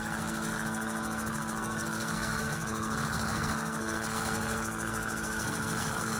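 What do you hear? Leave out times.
Magni M16 autogyro in flight: its engine and pusher propeller run with a steady drone, under a constant rush of wind in the open cockpit.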